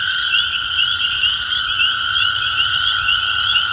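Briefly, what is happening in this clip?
Spring peepers calling in a dense chorus of high, rapid peeps.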